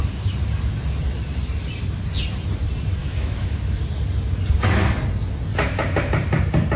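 A single sharp knock about four and a half seconds in, followed by a quick run of clicks or taps, over a low steady rumble. A short squeak comes near the start and a faint high chirp near the end.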